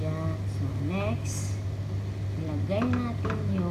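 Short stretches of a person's voice over a steady low hum.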